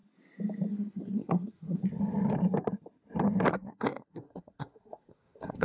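Outboard flywheel being turned and shifted by hand on the crankshaft: bursts of rumbling scraping with sharp metal clicks, stopping and starting about every second.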